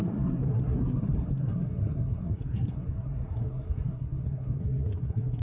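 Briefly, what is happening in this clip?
Engine and road rumble of a car heard from inside its cabin while driving.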